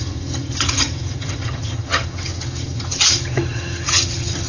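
Paper being torn up by hand in several short rips, the sharpest about three seconds in, over a steady low hum.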